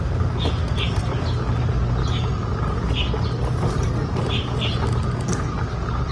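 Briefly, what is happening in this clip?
Small birds chirping.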